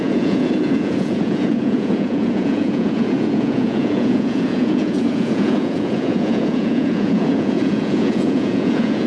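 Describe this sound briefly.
Freight train cars rolling past at close range: a loud, steady rumble with faint scattered clicks from the wheels.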